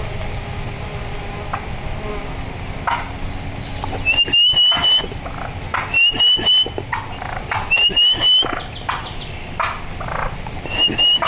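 Bird calling: from about four seconds in, a short, quickly rising run of high notes repeats every second or two, with scattered short calls and a steady outdoor hiss around it.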